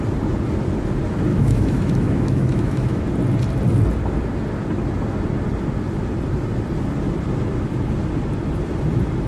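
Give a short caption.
Steady road noise of a car driving at freeway speed: a continuous low rumble of tyres and engine, with a few brief swells of higher hiss.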